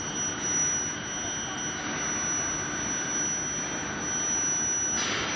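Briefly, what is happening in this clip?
A steel-bar induction hardening and tempering line running: a steady, high-pitched whine of several held tones from the induction heating equipment over the hum and rumble of the roller-drive motors.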